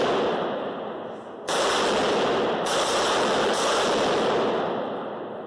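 An 8-inch AR-15 pistol fires two shots about a second apart inside a range booth, each blast trailing a long echo. It is being test-fired to check that it cycles without jamming now that a heavier H2 buffer is fitted.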